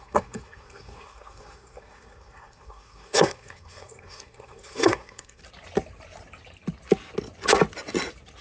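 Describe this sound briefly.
Cleaver chopping a firm vegetable into cubes on a wooden cutting board.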